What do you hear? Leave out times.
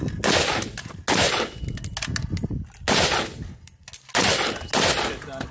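AR-15-style carbine fired in single shots.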